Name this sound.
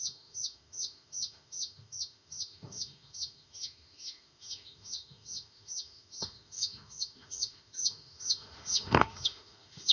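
chick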